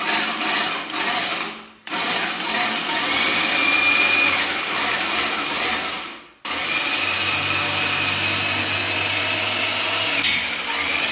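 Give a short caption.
Cordless drill running under load to drive a homemade steel scissor lift upward, in four runs with brief stops between them; its motor whine wavers in pitch as the load changes.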